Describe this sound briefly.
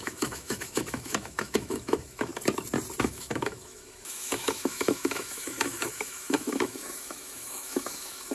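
Garden pressure sprayer's water jet hissing and splattering onto the plastic inside a washing machine's detergent-drawer housing.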